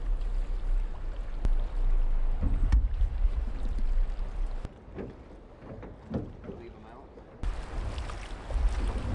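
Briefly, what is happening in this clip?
Wind buffeting an action-camera microphone on a drift boat, with water rushing and lapping at the hull.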